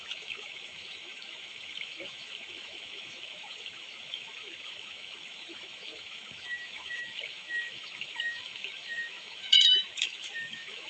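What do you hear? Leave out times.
Shallow stream trickling steadily over rocks.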